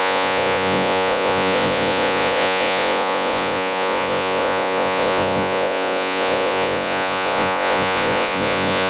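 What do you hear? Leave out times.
Rescue helicopter running close by, a steady turbine whine over rotor noise as it lifts off the mountainside and flies away.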